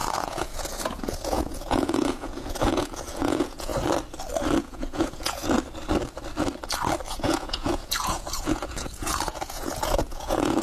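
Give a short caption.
Frost-coated freezer ice chunks being bitten and crunched.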